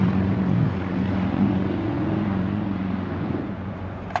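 An engine running with a steady low drone, its pitch rising a little partway through before it fades. A couple of sharp metallic clicks come near the end.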